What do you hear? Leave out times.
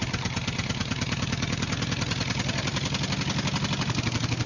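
Small electric motor of a plastic toy washing machine running, its drum spinning with hard candy and dried chilies rattling inside.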